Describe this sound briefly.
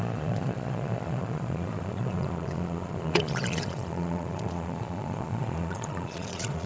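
Shallow water lapping and trickling against the rocks at the water's edge, over a steady low hum.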